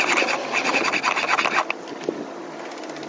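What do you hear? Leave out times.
A steel chisel held in a honing guide is pushed back and forth over the fine side of a wet DMT DuoSharp diamond bench stone.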